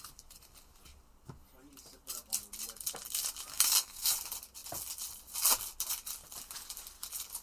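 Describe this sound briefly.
Foil trading-card pack wrappers from a Panini Prizm football hobby box being handled and torn open, crinkling and rustling.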